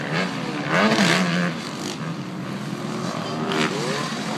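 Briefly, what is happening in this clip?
Several motocross dirt bike engines revving on and off the throttle, their pitch repeatedly climbing and dropping back as they shift through the gears.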